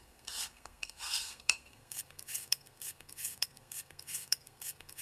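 Handheld plastic three-blade spiralizer cutting a raw potato as it is twisted by hand: the blade rasps through the potato in quick repeated scraping strokes, coming faster from about two seconds in, with a short high squeak about once a second.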